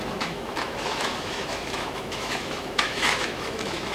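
Scissors cutting through coloured paper: a handful of short, irregular snips, the clearest about three seconds in.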